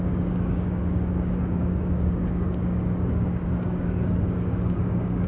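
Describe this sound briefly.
Steady ambience of a large crowd of worshippers: an even wash of noise over a constant low hum, with faint high chirps here and there.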